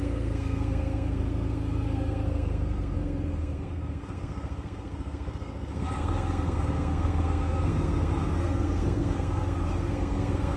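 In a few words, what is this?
truck engine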